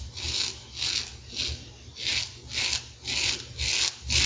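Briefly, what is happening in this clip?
Merkur 34C double-edge safety razor with a Voskhod blade cutting two days' stubble on the neck through lather.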